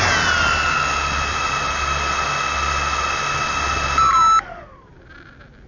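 Drone's electric motors whining, falling in pitch to a steady idle. About four and a half seconds in they cut off and wind down.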